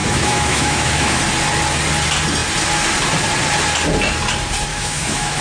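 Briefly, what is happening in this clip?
Wravor industrial band sawmill running: a steady hiss with a thin constant whine, broken by a few short sharp knocks.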